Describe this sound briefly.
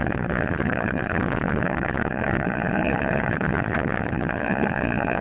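Mountain bike rolling down a dirt trail, heard from a camera mounted by the rear wheel: a steady rumble and rattle from the knobby tyre on dirt and the bike shaking over the ground.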